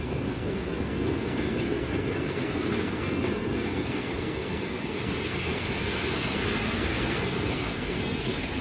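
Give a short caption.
Russian Railways passenger coaches rolling past a station platform.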